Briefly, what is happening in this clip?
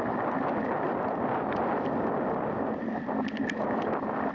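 Wind rushing over the microphone of a bicycle-mounted camera while riding. Irregular clicks and rattles come from the bicycle jolting over the joints of a concrete-slab path.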